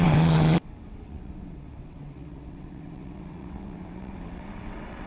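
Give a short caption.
Dodge Challenger 392 HEMI's 6.4-litre V8 running at a steady, light-throttle cruise as the car approaches, its note growing louder.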